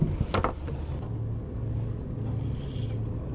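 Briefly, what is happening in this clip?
Fishing tackle being handled.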